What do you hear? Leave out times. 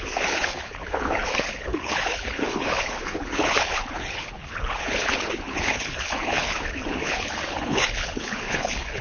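Beach ambience: wind buffeting the microphone over a steady wash of small waves.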